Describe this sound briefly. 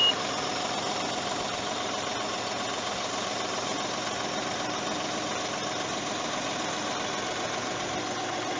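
The three-cylinder turbo diesel of a 2016 John Deere 5045E tractor starts and settles into a steady idle.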